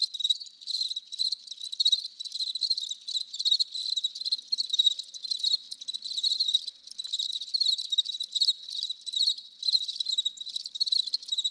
Cecrea La Ligua - Hundreds of crickets (close recording)
Close recording of crickets inside a plastic box during a laboratory with children in CECREA La Ligua (Chile).
The cricket are "fulvipennis" crickets, around 300 crickets are inside the box.
Recorded during the night trough two Sanken Cos11 D microphones, on a Zoom H1 recorder.
Recorded on 10th of July 2019.